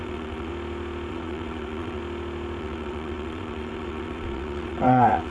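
Steady low electrical hum under quiet room tone, with one short vocal sound about four and a half seconds in.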